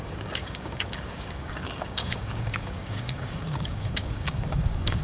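Several people biting and chewing fried chicken wings: irregular wet smacks and crunchy clicks. A low rumble builds up over the second half.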